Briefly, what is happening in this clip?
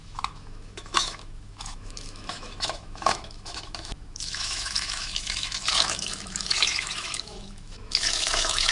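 Water poured from a cup into a stainless steel pot of meat, beans and dried peppers, in two pours with a short break between them, filling the pot. Before the pouring, light taps and rustles as dried peppers are laid in the pot.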